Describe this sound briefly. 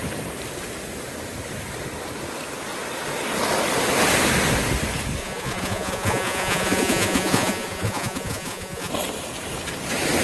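Small ocean waves washing in over rocks and sand.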